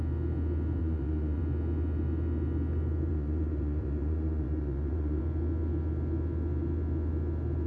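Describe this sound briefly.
Cabin noise of a Boeing 737-800 during climb-out: the CFM56 turbofan engines' steady drone, a deep hum under a set of steady whining tones.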